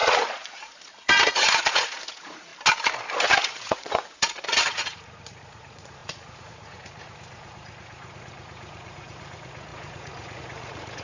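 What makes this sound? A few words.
root chopping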